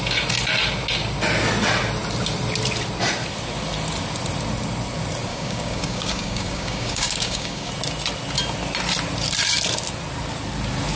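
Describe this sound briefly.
Ingredients tipped from a bowl into a big steel pot of liquid, splashing and sloshing, while a metal ladle knocks against the pot and bowl now and then. A steady low hum runs underneath.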